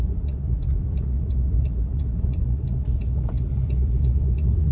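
Low engine and road rumble heard from inside a car creeping in slow freeway traffic, with a deeper hum swelling about four seconds in.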